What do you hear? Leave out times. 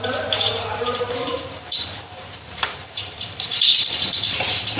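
Dal being tempered in a kadai: scattered clinks and scrapes of utensils.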